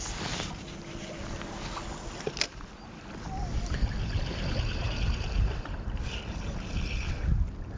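Strong gusty wind buffeting the microphone, with sea surf washing against shore rocks beneath it and a few small clicks.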